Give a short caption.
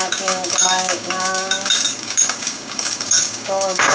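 A metal spoon clinking against a small ceramic bowl and the pan rim as seasoning is tipped into frying rice.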